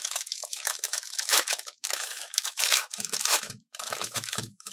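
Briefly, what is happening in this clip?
Plastic wrapper of a Magnum ice cream bar torn open and crinkled by gloved hands.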